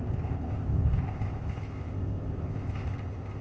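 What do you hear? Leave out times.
Car engine and tyre noise heard from inside the cabin while driving.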